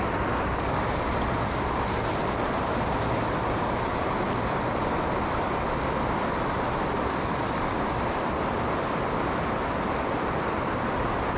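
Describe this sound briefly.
River current rushing steadily past, a constant even wash of flowing water.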